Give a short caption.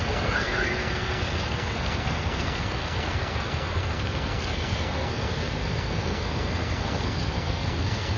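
A line of tow trucks passing: a steady rumble of heavy truck engines and road noise.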